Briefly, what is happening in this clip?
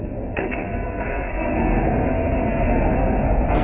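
Splashing water and the steady rumbling din of an indoor swimming pool as children jump in.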